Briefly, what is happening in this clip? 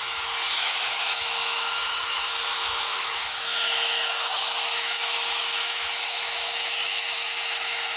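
A one-step hot-air brush (hair dryer and round brush in one) runs steadily, blowing air with a steady motor whine. Its sound swells and dips a little as it is drawn through the hair.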